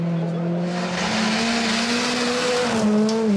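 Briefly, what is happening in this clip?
Rally cars driven flat out on gravel stages, one after another. The engines rev hard and shift up and down in pitch through gear changes, and each close pass brings a loud rush of tyre and gravel noise.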